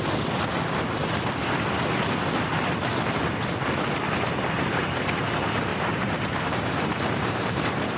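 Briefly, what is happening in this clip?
Wind rushing over the microphone of a moving motorcycle, with the motorcycle's engine running steadily underneath.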